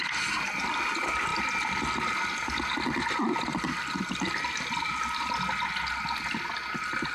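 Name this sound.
underwater rushing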